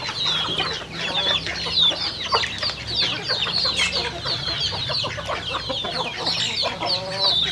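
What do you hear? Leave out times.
A flock of chickens calling, with a dense, continuous chorus of short, high peeping calls and clucks.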